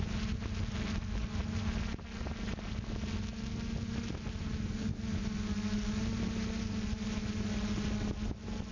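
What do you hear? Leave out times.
FPV multirotor drone's electric motors and propellers buzzing at a steady pitch that shifts slightly now and then, with wind rushing over the onboard microphone.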